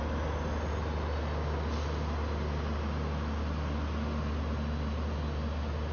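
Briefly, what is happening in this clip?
Indian Railways WDP4D diesel locomotive sounding its horn.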